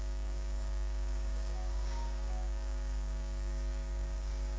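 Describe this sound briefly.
Steady electrical mains hum with many higher overtones and a layer of hiss, picked up by a poor-quality microphone.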